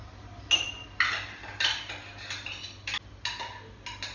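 Kitchen utensils clinking and scraping against dishes: a series of short, light sounds about every half second.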